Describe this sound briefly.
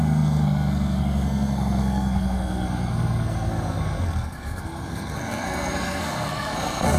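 Diesel engine of a semi-tractor fire tanker truck running as it approaches.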